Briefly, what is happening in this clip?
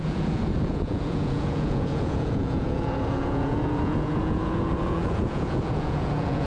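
Onboard sound of a sport motorcycle at track speed: the engine note climbs through the revs several times, dropping back at each gear change and rising again, over a steady rush of wind and road noise.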